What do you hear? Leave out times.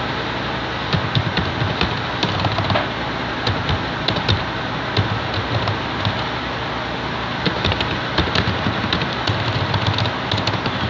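Typing on a keyboard: quick key clicks in irregular bursts with short pauses between, over a steady background hiss.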